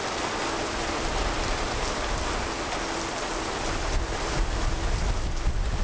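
Heavy thunderstorm rain pouring down in a steady hiss. Wind rumbles on the microphone and turns gustier about four seconds in.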